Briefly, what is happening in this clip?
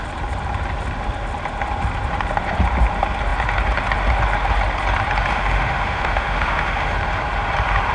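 Model Milwaukee Road Hiawatha passenger train running on the track, wheels rolling on the rails.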